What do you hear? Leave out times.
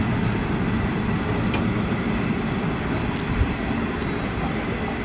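Stainless-steel carriages of a long-distance passenger train rolling past, a steady rumble of wheels on the rails with a few faint clicks.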